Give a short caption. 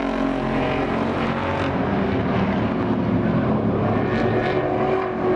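Engines of a pack of race trucks running at racing speed around a short oval. The engine note swells and its pitch rises and falls again and again as the trucks accelerate down the straights, lift for the turns and pass by.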